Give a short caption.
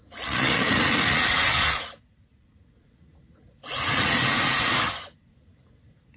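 Dyson Supersonic-style hair dryer blowing in short runs.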